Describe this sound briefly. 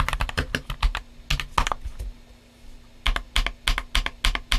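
Typing on a HelloGanss HS98T Pro mechanical keyboard fitted with Kailh Cream Pro linear switches and double-shot Cherry-profile PBT keycaps.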